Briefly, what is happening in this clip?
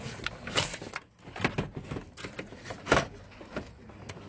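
Irregular plastic clicks and rattles of wiring connectors being unlatched and pulled from the back of a Dodge Ram instrument cluster, in several short bursts.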